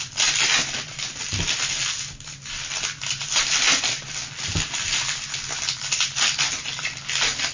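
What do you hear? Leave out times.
Foil wrappers of Panini Prizm Breakaway trading-card packs crinkling and tearing as the packs are handled and ripped open, in irregular rustles with sharp little crackles. A faint steady low hum runs underneath.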